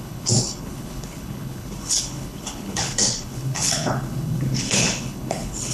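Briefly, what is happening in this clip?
Tarot cards being dealt from the deck and laid on a wooden table.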